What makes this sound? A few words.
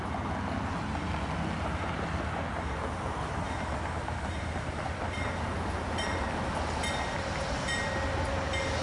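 train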